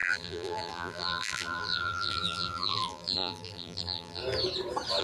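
Small birds chirping outdoors, a quick run of short repeated chirps, several a second, with a faint steady tone behind them that drops in pitch about three seconds in.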